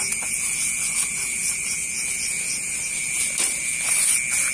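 Night insects calling: a continuous high-pitched cricket trill under a higher, pulsing insect buzz. A few faint ticks and rustles come from hands working the potting mix, with two small taps late on.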